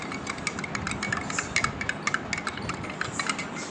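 A spoon stirring a drink in a glass, clinking quickly and irregularly against the glass.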